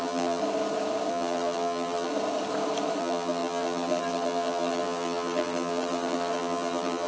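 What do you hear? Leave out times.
Steady drone of an idling vehicle engine, low and even with a faint regular pulse, under a constant hiss.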